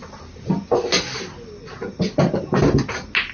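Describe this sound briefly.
Sharp clacks of pool balls and cue strikes, a handful spaced irregularly.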